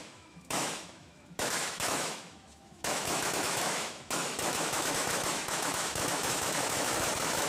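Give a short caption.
Firecrackers going off in rapid succession.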